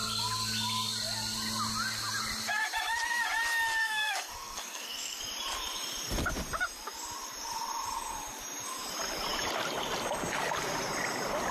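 A rooster crowing, one drawn-out crow about three seconds in, after a steady low hum.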